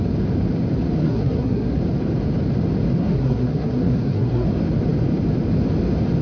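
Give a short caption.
Airliner cabin noise during descent: a steady low rumble of the engines and rushing air, unchanging throughout.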